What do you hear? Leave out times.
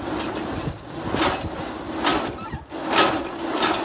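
Oiling the drive chain of a tobacco transplanter with a squeeze bottle of lubricant: a handful of short, sharp clicks and rattles from the bottle and the chain parts, over a steady low hum.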